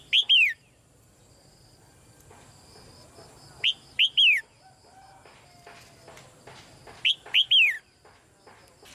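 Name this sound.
bulbul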